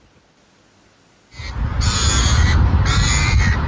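Gulls calling over a lake, starting suddenly about one and a half seconds in: a few calls, each under a second long, one after another, over a low rumble. Before that, near silence.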